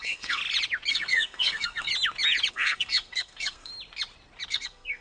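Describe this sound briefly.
Busy wetland bird chorus: many birds calling at once in quick, overlapping notes, with ibis calls standing out among them. The calling thins briefly a few times before picking up again.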